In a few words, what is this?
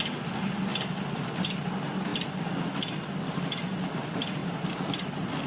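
packaging machine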